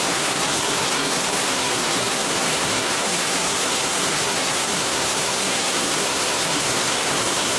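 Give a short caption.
Torrential rain from a supercell thunderstorm pouring down on the road and meadow: a loud, steady, even rush of noise.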